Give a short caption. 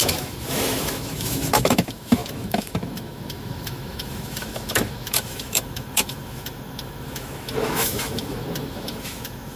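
Belanger tunnel car wash heard from inside the car.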